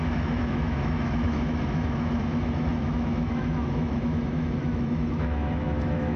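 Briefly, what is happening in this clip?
Electric guitar run through a large pedalboard of effects, playing a loud, dense dark-ambient drone of layered sustained tones over a deep low rumble.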